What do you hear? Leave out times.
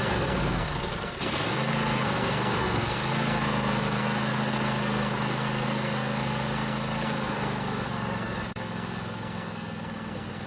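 New Briggs & Stratton Intek V-twin OHV engine on a riding mower being cranked by its electric starter in about five short bursts while the fuel pump fills the dry carburetor with gas.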